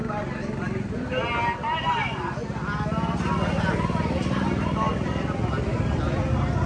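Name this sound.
conversation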